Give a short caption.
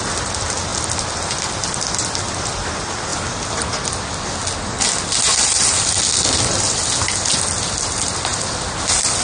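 Wood fire crackling.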